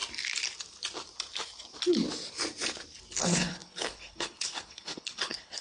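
Close-up chewing and crunching of smoked pork and rice eaten by hand: a run of quick wet crunches and mouth clicks, with one louder, longer sound about three and a half seconds in.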